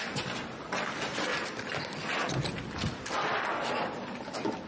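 Irregular footsteps crunching and scuffing over debris, with scattered knocks and scrapes; the loudest step comes about halfway through.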